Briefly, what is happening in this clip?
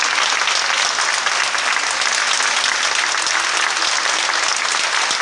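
Audience applauding steadily.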